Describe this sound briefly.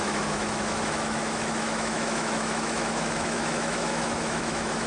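Suzuki Grand Vitara's 2.0 turbodiesel engine running as the vehicle drives slowly over a rough dirt track, its hum shifting pitch several times as throttle and speed change.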